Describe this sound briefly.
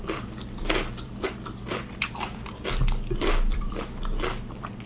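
Close-up mouth sounds of a person biting and chewing crunchy raw vegetables with spicy raw shrimp salad.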